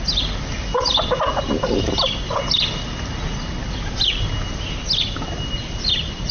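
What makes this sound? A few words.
chicken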